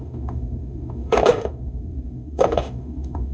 Sound effects > Objects / House appliances
TOYMisc-Samsung Galaxy Smartphone, CU Chatter Telephone, Receiver, Pick Up, Hang Up Nicholas Judy TDC
A chatter telephone receiver being picked up and hanged up.
chatter-telephone, hang-up, Phone-recording, pick-up, receiver